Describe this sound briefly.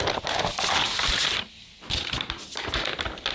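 Greaseproof paper crinkling as it is handled around a sheet of frozen, rolled cookie dough. It comes in two stretches.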